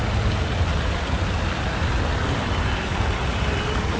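Steady hiss of falling water with a low rumble underneath.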